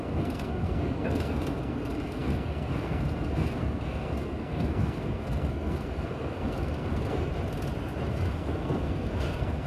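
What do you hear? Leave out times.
New York City subway D train running through the underground Concourse line tunnel, heard from inside the car: a steady rumble with scattered clicks and knocks from the wheels on the rails.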